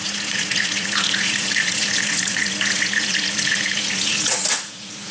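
Butter foaming and sizzling in a small frying pan where lamb brains have been pan-fried meunière, with a steady crackle of small pops and a low steady hum underneath. A short clatter comes about four and a half seconds in, after which the sizzling drops away.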